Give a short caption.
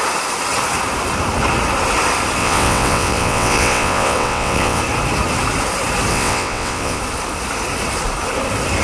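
Wind buffeting an action camera's microphone over water rushing and splashing under a windsurf board sailing at speed. The low rumble drops away briefly several times.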